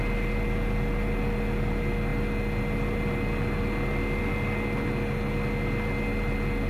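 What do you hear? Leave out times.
MD 530F Cayuse Warrior helicopter's Rolls-Royce 250 turboshaft engine and rotor running steadily, heard from inside the cockpit: a dense rush with a steady high whine.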